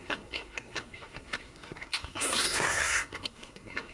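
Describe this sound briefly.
Close-miked eating of beef and pork rice soup with bean sprouts: steady wet chewing and crunching.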